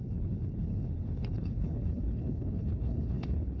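Steady low rumble of a car driving, heard inside the cabin, with a faint click about one and a half seconds in and another near the end.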